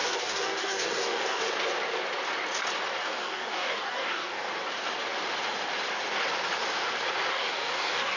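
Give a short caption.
Long freight train of open steel box wagons rolling past, a steady rumble with the wheels clattering over the rail joints.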